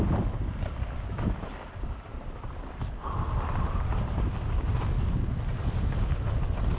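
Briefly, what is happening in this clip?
Mountain bike rattling and knocking steadily as it rides down a rough, rocky trail strewn with dry leaves, with tyres crunching over the ground and wind rushing on the microphone.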